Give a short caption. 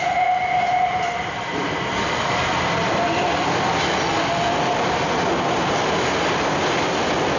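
Nagoya subway N1000-series train pulling out of the station.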